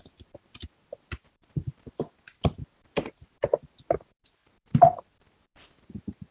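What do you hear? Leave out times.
Typing on a computer keyboard: faint, irregular key clicks.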